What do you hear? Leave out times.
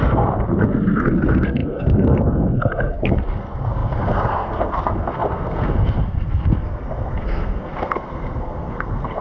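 Ocean surf washing onto a sandy beach, a steady even rush.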